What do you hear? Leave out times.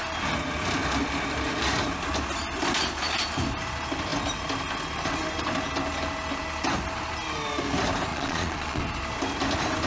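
Automated side-loader garbage truck's diesel engine running while its hydraulic lifting arm lifts, dumps and sets down a trash cart, with frequent clanks and knocks from the arm and cart.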